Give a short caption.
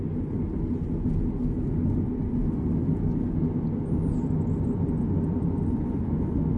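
Car driving along at speed, heard from inside the cabin: a steady drone of engine and tyre noise with a faint steady hum.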